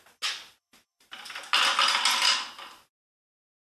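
Handling noise at a wooden vanity: a short soft rustle, then about a second of sliding, rattling scrape as small items and the cabinet's drawer are moved, cutting off abruptly.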